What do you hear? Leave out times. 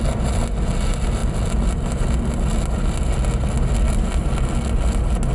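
Stick (shielded metal arc) welding on a large pipe joint.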